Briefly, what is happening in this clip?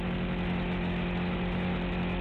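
RC model airplane's motor and propeller running steadily at high power in flight.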